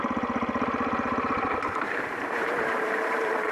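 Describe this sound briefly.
KTM 640 Adventure's single-cylinder engine running steadily under way on a gravel road.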